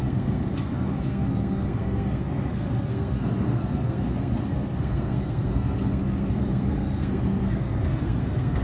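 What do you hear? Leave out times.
New York City subway train on the 2/5 line running through the station: a steady low rumble with a held hum.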